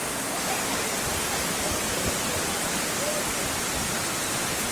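Steady, even rushing background noise with no clear event.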